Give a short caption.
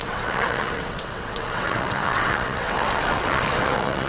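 Jet engines of a Boeing 767 airliner on final approach.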